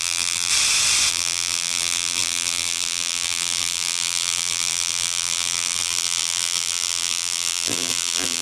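Western diamondback rattlesnake rattling its tail: a steady, high dry buzz, the snake's defensive warning. A few brief knocks near the end.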